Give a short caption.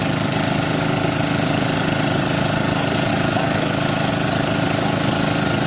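An engine running steadily at an even speed throughout, with a constant hum.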